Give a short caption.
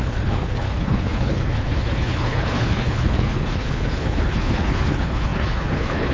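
Steady wind buffeting on the microphone of a moving vehicle, a dense low rumble with a hiss above it.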